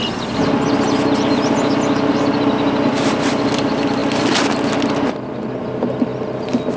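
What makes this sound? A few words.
birds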